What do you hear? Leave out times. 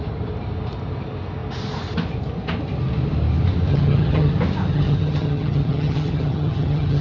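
Volvo B7RLE bus's six-cylinder diesel engine and road noise heard from inside the passenger cabin as the bus drives along, with a few knocks and rattles from the body.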